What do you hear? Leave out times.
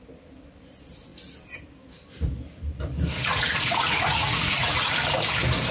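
A VG10 kitchen knife being drawn across a 6000-grit Arashiyama finishing whetstone.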